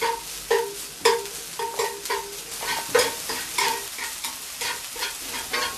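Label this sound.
frying pan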